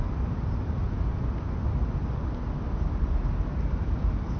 berlin: heinrich-von-kleist-park - the city, the country & me: rain drops
rain drops on dry leaves, distant traffic drone
the city, the country & me: february 15, 2014